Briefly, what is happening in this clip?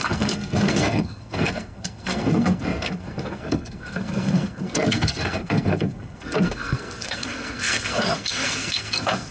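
Metal hand tools on a car's front suspension.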